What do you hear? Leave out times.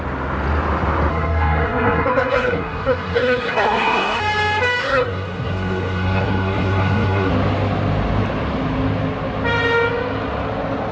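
French fire engines pulling out with their engines running as a steady low rumble.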